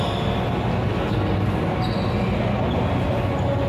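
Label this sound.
volleyball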